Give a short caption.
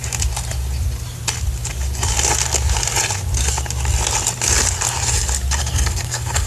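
Thin plastic bag of baking soda crinkling irregularly as it is handled and poked with a pin to make a small hole, over a steady low hum.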